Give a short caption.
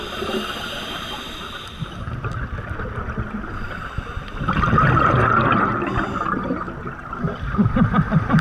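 Scuba diver's breathing heard underwater: exhaled bubbles gurgling and rushing from the regulator.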